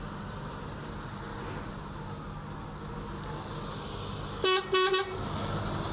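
Diesel lorry engine running steadily, with a quick series of short, loud horn toots about four and a half seconds in.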